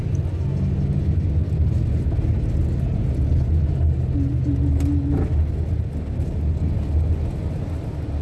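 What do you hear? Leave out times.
Steady low rumble of a moving road vehicle heard from inside the cabin: engine and road noise, with a few short faint hums.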